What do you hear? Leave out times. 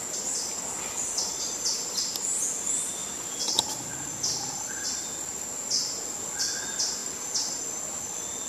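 Rainforest insects calling.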